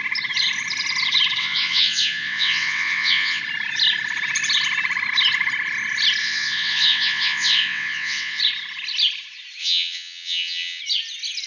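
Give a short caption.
A dense chorus of frogs giving rapid, high chirping calls.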